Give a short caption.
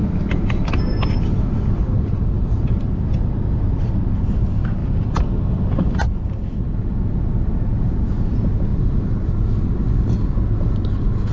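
Road vehicle in motion, heard from inside.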